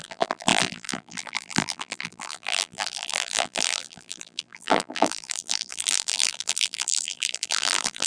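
Foil trading-card pack wrapper being torn open and crinkled by hand, an irregular run of crackling rustles. It is loudest at the start, again about half a second in, and in a last flurry near the end.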